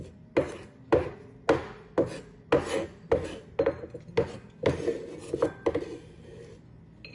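Wide-bladed kitchen knife chopping minced garlic on a wooden cutting board, a sharp knock about twice a second. The knocks stop about a second and a half before the end, as the blade gathers the garlic.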